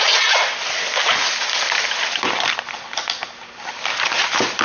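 A jacket rustling close against the microphone, with a few sharp clicks and taps of small things being handled on a workbench.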